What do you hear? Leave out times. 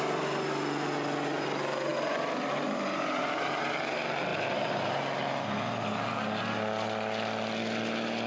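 Diesel engines of two loaded semi trucks running at full throttle in a side-by-side uphill drag race, pouring out black smoke. The heavy engine note holds steady and loud, its pitch changing in steps several times.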